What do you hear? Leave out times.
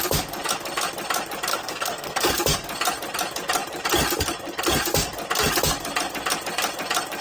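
2 hp Root & Vandervoort single-cylinder hit-and-miss engine running unloaded.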